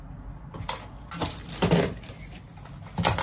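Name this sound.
clicking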